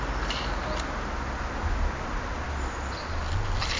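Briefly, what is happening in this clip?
Outdoor background noise.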